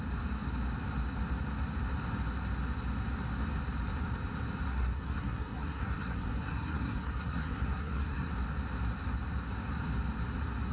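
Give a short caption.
Steady wind rumble and tyre-on-asphalt road noise from a car cruising at highway speed, picked up by a camera mounted low on the outside of the car.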